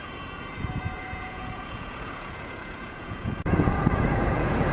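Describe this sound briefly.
Ambulance siren sounding as the ambulance drives away, gradually getting quieter.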